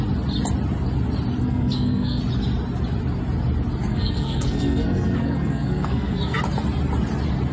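Steady low background rumble, with a few faint, short, sharp sounds scattered through it.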